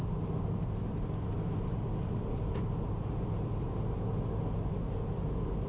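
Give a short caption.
Steady in-cabin road and engine noise of a 2022 Honda Accord Sport 1.5T cruising at highway speed, mostly a low rumble.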